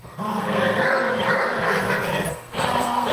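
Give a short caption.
Dogs growling in play while tugging a rope toy: a long string of drawn-out growls that rise and fall in pitch, broken by brief pauses.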